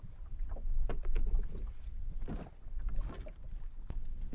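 Wind buffeting the microphone with a steady low rumble, and water slapping against a small rowboat's hull. Scattered knocks and splashes come from a landing net being lifted and handled at the boat's side.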